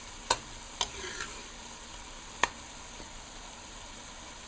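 Shrimp and mushroom stir fry sizzling steadily in a metal pot while it is stirred, with three sharp knocks of the stirring utensil against the pot in the first three seconds.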